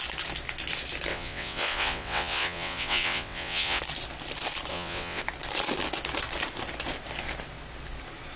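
Foil trading-card pack wrappers being torn open and crinkled by hand: a busy run of sharp crackles, loudest about one and a half and five and a half seconds in.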